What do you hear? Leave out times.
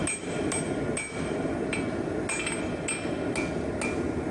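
Blacksmith's hand hammer striking hot steel on an anvil while forging a pair of split calipers.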